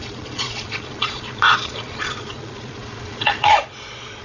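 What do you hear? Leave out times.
A person chewing a mouthful of air-fried shark meat and skin: soft wet mouth smacks and clicks over a steady low hum.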